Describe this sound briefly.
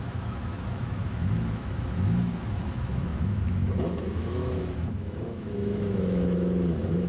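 Car engines running at a track's start area in a steady low rumble.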